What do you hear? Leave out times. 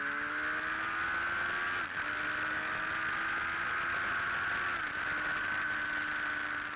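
Sport motorcycle engine, heard from a camera mounted on the bike at track speed. The note falls and rises as the rider brakes and accelerates.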